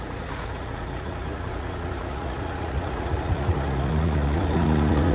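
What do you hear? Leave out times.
Caterpillar 3406B diesel engine of a 1990 Peterbilt 379 semi tractor running at low speed as the truck rolls in. It grows steadily louder as it comes closer.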